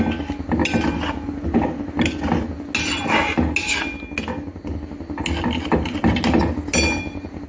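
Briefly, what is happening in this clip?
Steel spatula scraping and clinking against a steel kadhai while stirring a wet, liquid orange pulp and sugar mixture.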